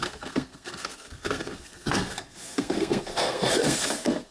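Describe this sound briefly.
Cardboard mini-helmet box and the clear plastic display case inside it being handled: irregular rustling, scraping and small knocks throughout.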